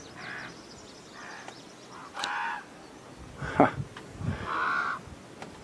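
Crows cawing in short, separate calls, about half a dozen in all, the loudest about two and a half, three and a half and four and a half seconds in. The birds are agitated.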